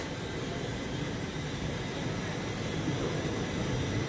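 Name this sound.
passenger train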